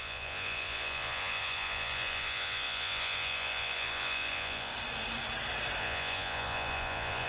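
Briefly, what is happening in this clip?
Dassault Mirage 2000's single SNECMA M53 turbofan running at taxi power: a steady high turbine whine over a broad jet rumble.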